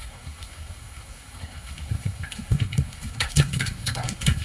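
Computer keyboard typing: light, quick key clicks, sparse at first and coming in runs from about two seconds in.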